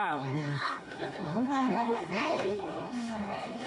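Several people talking and calling out excitedly over one another, children's voices among them.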